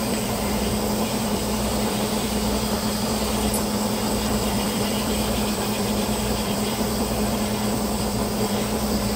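Small handheld torch hissing steadily as its flame is passed over wet acrylic paint to pop surface air bubbles, over a steady low hum.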